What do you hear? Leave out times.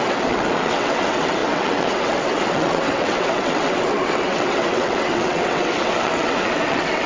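An R142A subway train pulling into the station and running past close by: a loud, steady rush of wheels on rail.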